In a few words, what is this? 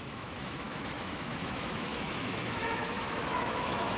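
outdoor ambience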